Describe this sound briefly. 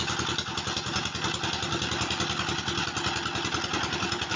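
Single-cylinder diesel 'Peter engine' running steadily at an even beat while it drives a borehole water pump. Water gushes from the pump's outlet pipe and splashes into the channel below.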